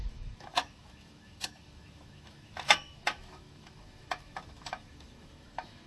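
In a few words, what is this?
ratchet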